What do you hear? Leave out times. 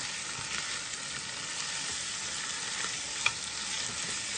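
Raw meat frying in a nonstick pan: a steady sizzle, with a metal spoon clicking and scraping against the pan now and then as the pieces are stirred and pulled apart.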